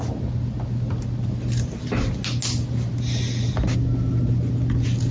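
Pen writing on a sheet of paper on a desk: faint scratchy strokes and small ticks, with one sharp tick about two and a half seconds in. A low steady hum underneath.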